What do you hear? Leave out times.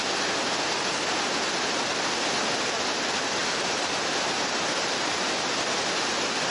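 Waterfall and mountain stream cascading over rock steps, a steady even rush of water.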